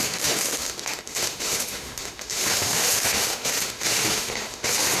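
Plastic packaging bag crinkling and rustling as it is handled, in irregular bursts with several louder crackles.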